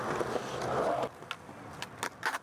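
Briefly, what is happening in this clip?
Skateboard wheels rolling over concrete, broken by sharp clacks of boards popping and landing as skaters do flip tricks.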